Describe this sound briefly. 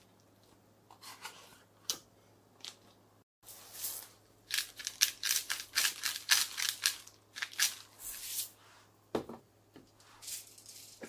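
Salt and pepper grinder being twisted over an open plastic zipper bag: two spells of rapid grinding clicks.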